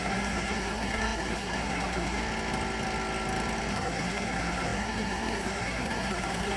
corner nepszinhas
stand of a roma street seller